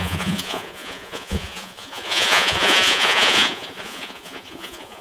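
Newspaper pages rustling and crinkling as the paper is opened out and handled, with a short bout at the start and a louder one about two and a half seconds in that ends in a sharp snap of the paper, then fading.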